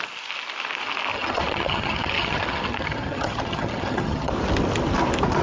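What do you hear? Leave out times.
Mountain bike riding down a rough, stony trail: tyres crunching over gravel with sharp knocks and rattles.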